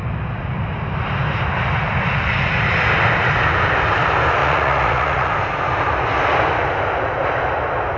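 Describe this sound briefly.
Boeing 747-400 freighter's four jet engines on landing: a steady jet sound with a whine that slowly falls in pitch as the aircraft passes.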